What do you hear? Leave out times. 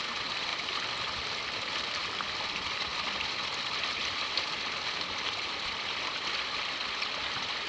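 Steady, even outdoor background hiss, like running water, with no distinct events.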